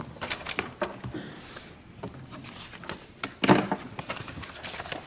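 Papers rustling and being handled at a lectern, with scattered light clicks and knocks picked up by the lectern microphone; a small cluster of knocks and rustles about three and a half seconds in.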